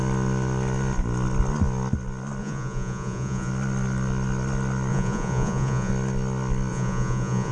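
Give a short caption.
Dirt bike engine running at a steady, even pitch.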